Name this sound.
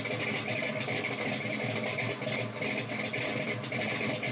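car engine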